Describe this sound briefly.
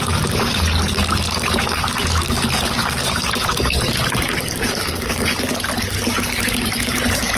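A stream of water pouring from a pipe into a concrete koi pond, splashing steadily onto the surface.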